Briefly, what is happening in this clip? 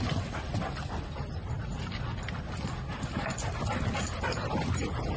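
Dogs jumping over a wooden stile: a series of thuds and knocks from their paws landing and scrabbling on the wood and ground.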